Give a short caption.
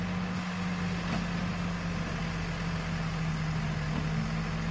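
Diesel engines of a farm tractor and a backhoe loader idling steadily, an even low hum with no revving.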